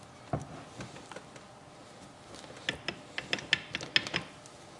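Steel transmission gears and shafts of a Yamaha YZ125 gearbox clicking and clinking against each other and the aluminium crankcase as the gear clusters are worked into the case half. There is one soft knock about half a second in, then a quick run of sharp metallic clicks in the second half.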